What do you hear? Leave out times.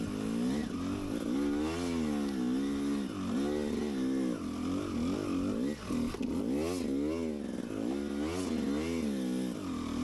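Enduro motorcycle engine revving up and down.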